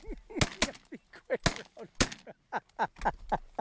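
A volley of shotgun shots from several hunters, about five sharp blasts in the first two and a half seconds, fired at ducks coming in over the decoys.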